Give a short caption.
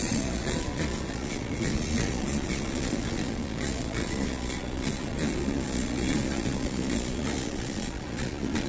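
Steady train rumble with wheel clatter, a train rolling along a neighbouring track past a standing train.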